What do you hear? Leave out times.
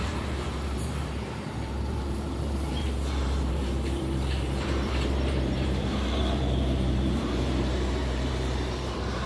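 Arc welding on a Yamaha Mio motorcycle exhaust pipe: a steady hiss.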